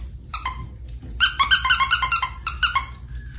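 Schnauzer puppies at play: a couple of short, high-pitched squeaks, then a quick run of about ten more in a second and a half.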